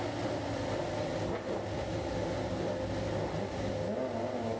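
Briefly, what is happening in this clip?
Racing motorcycle engines running in a loud, steady drone.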